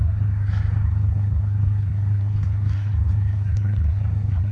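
A vehicle engine running steadily close by: an even, low hum that does not change.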